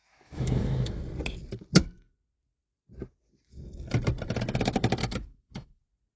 Sound effects > Vehicles
Car seat sliding along rail; Slow, dirty sliding of metal, repeated mechanical clicking. Recorded on the Samsung Galaxy Z Flip 3. Minor noise reduction has been applied in Audacity. The car used is a 2006 Mazda 6A.